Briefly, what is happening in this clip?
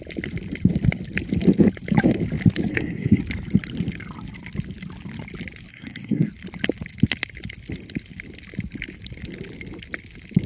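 Underwater sound as heard by a diving camera: muffled water sloshing and rumbling around the housing as the diver moves, with scattered sharp clicks and crackles.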